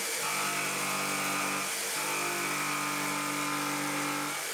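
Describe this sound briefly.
Corded electric jigsaw cutting a handle opening through the top panel of a speaker cabinet.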